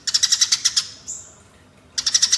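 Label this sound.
tree sparrow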